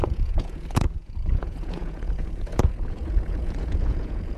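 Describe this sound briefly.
Plus-tyre full-suspension mountain bike rolling fast down rocky singletrack: tyres crunching over loose stones, with the chain and frame rattling and sharp knocks as it hits rocks, over a steady low rumble.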